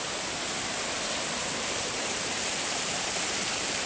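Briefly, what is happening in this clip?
A waterfall about 15 metres high falling onto rocks: a steady rush of falling water.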